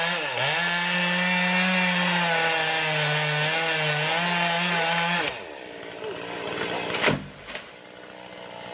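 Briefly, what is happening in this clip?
Petrol chainsaw cutting into a gum tree trunk at high revs.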